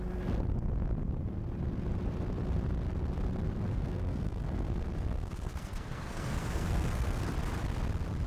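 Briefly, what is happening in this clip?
Trike ultralight's engine and pusher propeller running steadily in flight, mixed with wind buffeting the microphone.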